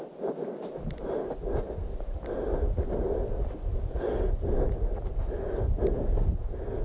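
Footsteps on a dirt trail at a steady walking pace, about two a second. From about half a second in, wind rumbles on the microphone.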